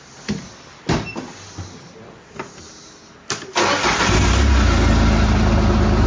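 A few knocks and clicks, then the Kawasaki Mule Pro FXT's three-cylinder engine cranks and fires about three and a half seconds in. It picks up briefly and settles into a steady idle on fresh oil.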